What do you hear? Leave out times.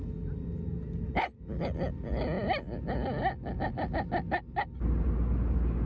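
A small dog in a soft mesh pet carrier lets out a string of short whining cries over the steady drone of an airliner cabin.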